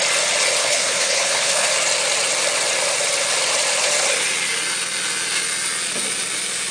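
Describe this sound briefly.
Steady hiss of water spraying from the shower head of a portable gas water heater into a metal basin, over a constant low hum.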